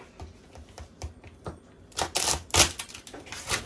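Chef's knife cutting through a boiled crab's shell and knocking on a wooden cutting board: a run of crunches and knocks, thicker and louder from about halfway.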